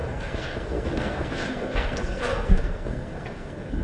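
A congregation getting to its feet: shuffling and scattered knocks and creaks of people rising from their seats, with one louder thump a little past halfway.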